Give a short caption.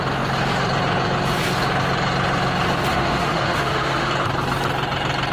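John Deere loader tractor's diesel engine idling steadily.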